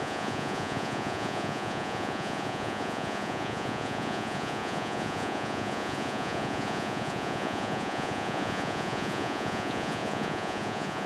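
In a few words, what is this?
rain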